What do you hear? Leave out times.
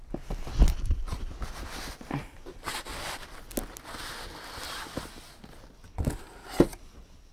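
A cardboard box being handled and worked open: irregular knocks and thumps.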